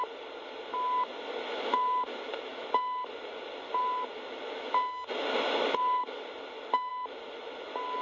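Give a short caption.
Shortwave time-signal station heard through a small emergency radio's speaker.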